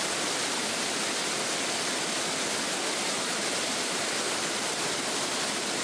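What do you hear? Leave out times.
Steady rushing of flowing stream water, an even hiss with no break or change.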